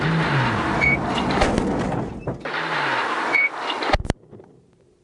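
Rally car's engine revving hard through the gears in the cabin, then the crash: several sharp bangs as the car goes off the road and strikes the bank. The loudest impact comes about four seconds in, after which the sound dies away to near silence.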